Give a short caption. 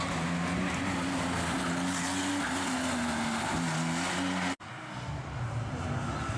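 Historic rally cars accelerating hard past on a stage, engine pitch climbing as each pulls away, in three separate passes joined by abrupt cuts. Among them are a Porsche 911's air-cooled flat-six and a Porsche 928's V8.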